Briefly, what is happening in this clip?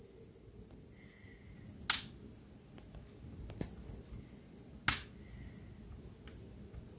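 Wood fire in a fireplace crackling.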